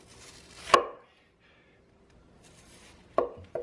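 Hand-forged Serbian chef's knife chopping an onion on a wooden cutting board: one sharp chop about a second in, a soft slicing hiss, then two lighter chops near the end.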